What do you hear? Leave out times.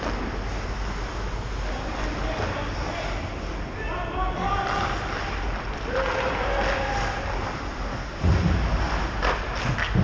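Ice hockey play in an indoor rink.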